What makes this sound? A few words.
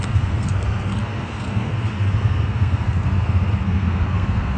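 road traffic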